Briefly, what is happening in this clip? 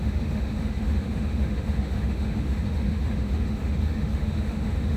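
Narrow-gauge railway diesel engine running steadily at idle, a continuous low drone.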